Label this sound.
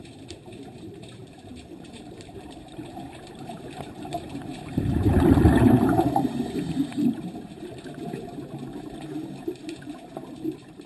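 scuba bubbles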